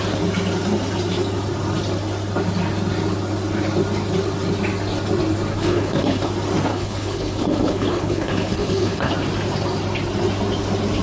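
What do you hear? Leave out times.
A steady low mechanical hum, with a few soft taps and rustles from hands folding and pressing puff pastry around a vegetable filling on a worktop.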